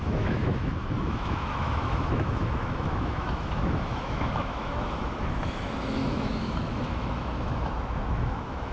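Strong gale wind buffeting the microphone in constant low rumbling gusts, over an even rushing background.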